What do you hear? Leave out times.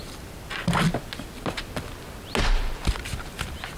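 Axe chopping into a fallen log.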